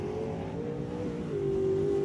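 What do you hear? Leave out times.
Short-course off-road race trucks' engines revving hard on a dirt track. Several vehicles pass close in turn, each rising and falling in pitch as it accelerates and lifts off through the corner.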